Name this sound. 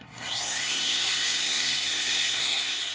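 power saw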